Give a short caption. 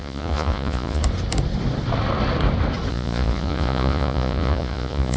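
Wind buffeting the microphone in a fluctuating low rumble, over the wash of ocean surf breaking on a rocky shore, with faint small ticks scattered through.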